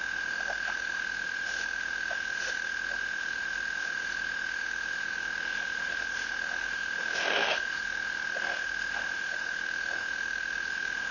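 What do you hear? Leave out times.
Frogs at a waterhole at night, calling in a steady, unbroken high-pitched trill that holds one pitch throughout.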